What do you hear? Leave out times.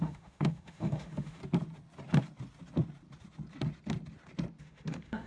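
A horse's hooves thudding on dry dirt as it bucks and kicks about.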